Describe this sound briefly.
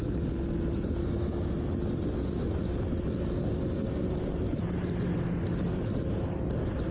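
Motorcycle engine running at fairly steady revs with small rises and falls in pitch, under a constant rush of wind noise.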